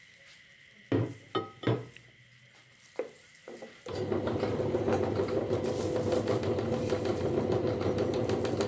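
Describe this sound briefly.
A few knocks.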